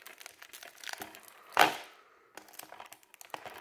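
Plastic wrapping on a sealed DVD case crinkling as the case is handled, with one louder sharp crack near the middle.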